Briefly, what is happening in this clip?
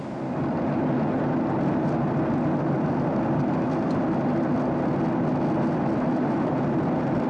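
Steady in-flight cabin noise of an airliner at cruise: a constant drone of engines and rushing air, with a low hum underneath.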